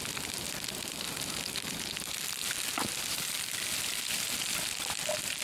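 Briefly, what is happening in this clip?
Mushrooms sizzling in a frying pan over a wood campfire, with the fire crackling: a steady hiss full of sharp pops and ticks.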